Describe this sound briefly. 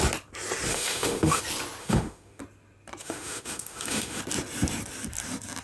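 Cardboard shipping carton being handled and shifted: rubbing and scraping.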